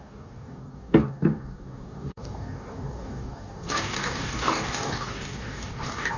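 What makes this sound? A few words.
pouring water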